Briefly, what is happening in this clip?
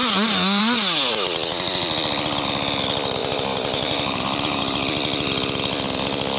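Two-stroke chainsaw running at high revs throughout, its pitch wavering slightly.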